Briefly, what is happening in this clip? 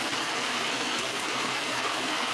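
Small rocky stream spilling over a low ledge between stones: a steady rush and trickle of running water.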